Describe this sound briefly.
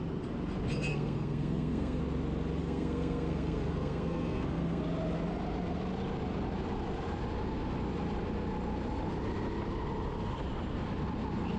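270cc kart engine heard from the driver's seat, running hard, its pitch rising and falling as the kart accelerates and slows through the lap.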